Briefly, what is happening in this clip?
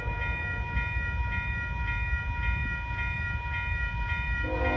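Approaching BNSF diesel locomotive's multi-chime horn sounding for the grade crossing.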